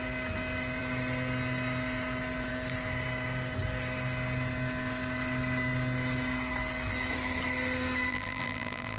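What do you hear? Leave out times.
Diode laser engraver running while it engraves a ceramic tile: a steady machine hum with a few faint ticks.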